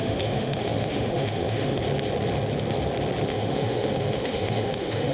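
Stick-welding arc of an E309L-16 stainless electrode burning steadily on a carbon-steel-to-stainless joint: a continuous crackling hiss with scattered sharp pops.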